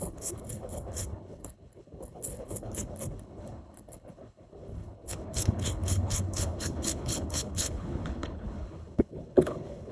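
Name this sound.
wire brush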